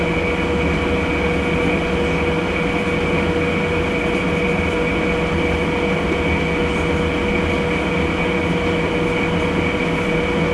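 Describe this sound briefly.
A steady mechanical hum with a constant high whine, unchanging throughout.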